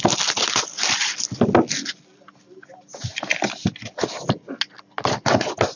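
Cardboard trading-card hobby box being unwrapped and opened by hand: irregular rustling, scraping and clicking of plastic wrap and cardboard, with a brief pause in the middle.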